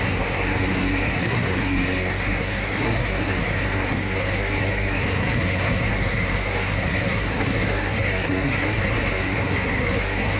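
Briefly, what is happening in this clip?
JCB 3DX backhoe loader's diesel engine running steadily while the machine works its hydraulics.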